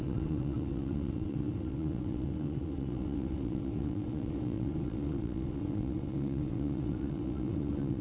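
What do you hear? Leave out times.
Boeing 737-300's CFM56-3 turbofan engines heard from the cabin over the wing during the climb after takeoff: a steady loud drone with a strong low hum.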